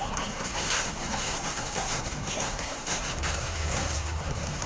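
Cellophane wrapping of a gift hamper crinkling and rustling as it is handled, with irregular sharp crackles.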